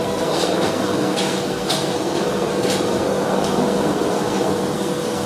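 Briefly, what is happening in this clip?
Steady background hum and hiss of room noise.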